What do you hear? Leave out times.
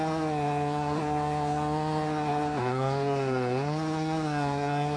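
Two-stroke chainsaw running under load as it cuts into a tree trunk, its engine note sagging and recovering again and again as the chain bites into the wood.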